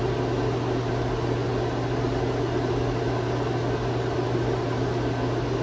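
Steady low hum over an even hiss: constant room background noise with no distinct events.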